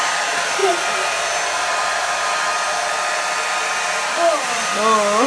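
Handheld electric hair dryer blowing steadily, with brief voice sounds about half a second in and near the end.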